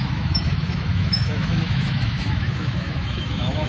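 Busy street noise: a steady low rumble with faint voices of a crowd mixed in.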